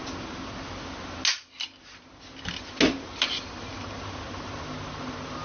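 Ruger 22/45 Lite pistol dry-fired: a single sharp metallic click as the trigger breaks and the hammer falls under the pull of a trigger gauge, at about three and a quarter pounds on its polished sear and trigger bar. About a second and a half later come a second sharp click and a couple of lighter ones.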